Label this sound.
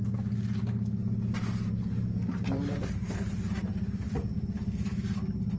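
hum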